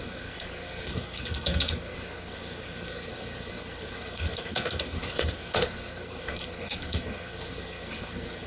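Typing on a computer keyboard: quiet keystroke clicks in a few short bursts, over a faint steady high-pitched whine.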